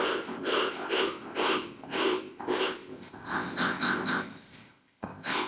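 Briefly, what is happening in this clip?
Hand rasp scraping back and forth across the edge of a piece of olive wood, a fast series of rough strokes in runs broken by brief pauses.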